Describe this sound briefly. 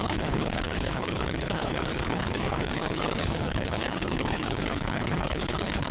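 Sky Surfer RC motor glider in flight, heard through its onboard camera: a steady, loud rush of airflow and motor noise.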